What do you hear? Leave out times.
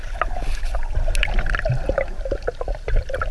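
Sea water splashing and gurgling around an action camera held at the surface as it dips under and comes back up, with irregular splashes and knocks over a low rumble.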